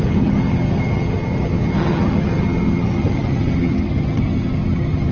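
A steady low mechanical hum with a droning tone that shifts slightly about three seconds in, with a couple of faint clicks.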